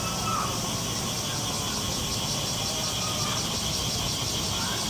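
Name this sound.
cicadas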